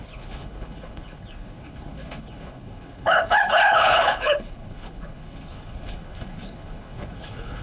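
A chicken gives one loud, short crow of about a second, starting about three seconds in, with a brief first note followed by a longer drawn-out one.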